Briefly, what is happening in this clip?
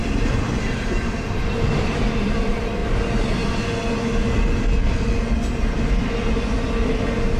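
Double-stack intermodal freight cars rolling past: a continuous rumble and clatter of steel wheels on the rails, with a steady hum underneath.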